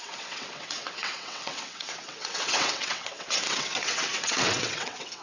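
Paper food wrappers and a paper takeout bag rustling and crinkling as food is unwrapped and eaten, a quiet run of crackles with one louder sharp burst near the end.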